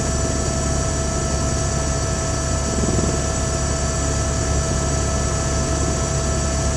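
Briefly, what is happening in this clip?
Steady helicopter noise heard from on board: a constant low drone and hiss with a couple of unchanging tones over it.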